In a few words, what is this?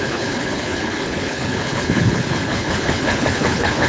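freight train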